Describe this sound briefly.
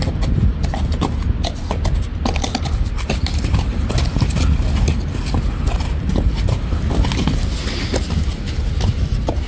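Wind buffeting the microphone in a low, steady rumble, with irregular sharp clicks and knocks of a Friesian horse's hooves on a concrete yard.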